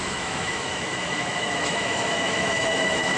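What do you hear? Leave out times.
Bombardier M7A electric multiple-unit train pulling into the station and slowing, growing steadily louder as it comes alongside. A steady high whine runs throughout.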